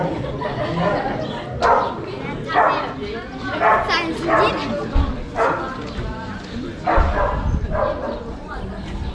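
Voices of passers-by chattering, with a dog barking repeatedly in short, loud barks.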